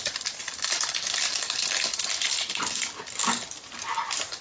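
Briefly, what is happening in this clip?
Foil wrapper of an Elite Extra Edition baseball card pack crinkling and tearing as hands peel it open.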